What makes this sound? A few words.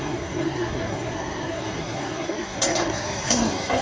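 workshop hum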